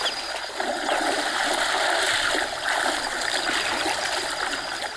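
Water splashing irregularly as macaques play and move through shallow water, stopping abruptly about five seconds in.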